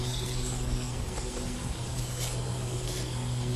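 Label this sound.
outdoor ambience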